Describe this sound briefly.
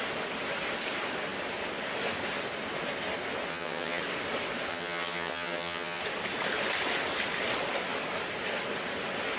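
Steady rushing of a fast-flowing river's current.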